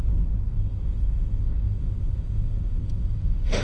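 Steady low rumble, with a short, sharper noise just before the end.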